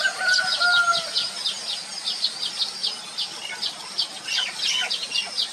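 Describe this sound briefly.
Baya weaver colony chattering: a dense, continuous stream of rapid high chirps and ticks from males at their nests.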